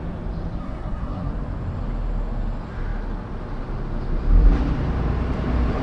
Leliūnai, Lithuania, traffic
just heavy traffic...